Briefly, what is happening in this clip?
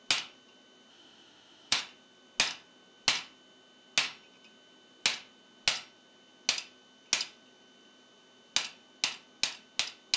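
Hand hammer striking the top of a guillotine tool on the anvil, driving it into a red-hot steel bar.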